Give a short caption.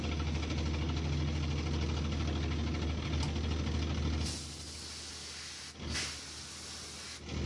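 Shop Master Patriot CNC mill running, its spindle and end mill cutting with a steady hum.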